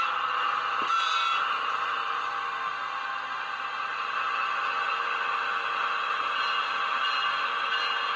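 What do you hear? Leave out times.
Sound decoder in an Atlas N scale New Jersey Transit ALP-45DP dual-mode locomotive model playing its electric-mode running sounds through its small speaker as the train rolls along the track: a steady hum with several held whining tones.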